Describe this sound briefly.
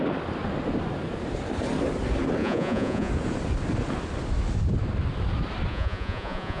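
Wind rushing over an action camera's microphone while sliding downhill on snow, with repeated swells of edges scraping across the packed snow.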